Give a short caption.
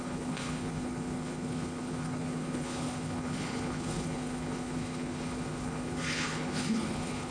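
Steady electrical mains hum, a buzz of many evenly spaced tones, with a few faint knocks or clicks.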